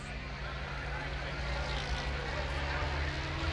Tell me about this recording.
motogp warmup ... lavalier mics ...